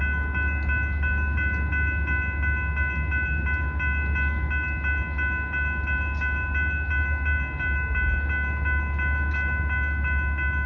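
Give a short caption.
Sound Transit Link light rail train standing at the platform, giving off a steady low hum.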